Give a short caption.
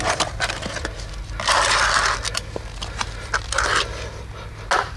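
Plastic food container's lid being pried off and handled.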